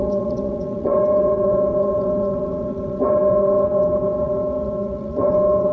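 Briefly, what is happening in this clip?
A single large bell tolling slowly.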